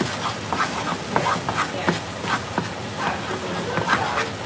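Spatula scraping and stirring curry paste in a nonstick frying pan: a run of short, squeaky scrapes, with a sharp tap near the end.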